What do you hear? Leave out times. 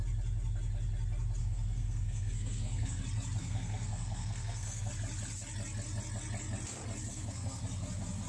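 International Harvester 345 V8 idling steadily as it warms up. It runs smoothly after a decade of sitting and a broken push rod being replaced.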